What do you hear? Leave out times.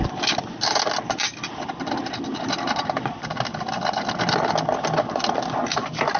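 Steel parts of a spring-loaded lift-up table hinge clinking and rattling as it is assembled by hand, with bolts being fitted through the arms and torsion bar. Scattered irregular metal clicks and scrapes.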